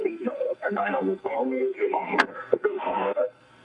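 Speech heard over an open telephone line, thin and phone-quality, which council members take for a caller's TV or stream playing the meeting back with a delay. It breaks off about three and a half seconds in, leaving a low hum, with one sharp click shortly before.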